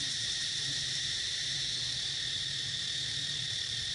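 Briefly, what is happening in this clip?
Insects droning in a steady, continuous high-pitched chorus.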